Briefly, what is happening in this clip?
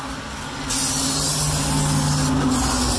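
Aerosol can of Dupli-Color vinyl and fabric spray paint hissing in short, repeated bursts as it is sprayed onto car carpet.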